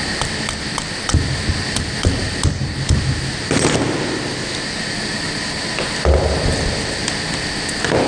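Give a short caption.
Automatic through-hole component insertion machine working on a PCB.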